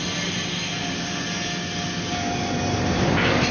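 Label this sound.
factory machinery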